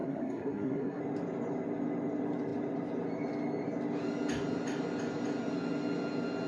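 A drink vending machine's bill acceptor briefly draws in a dollar bill, a short mechanical whir and clicks about four and a half seconds in, over a steady low hum.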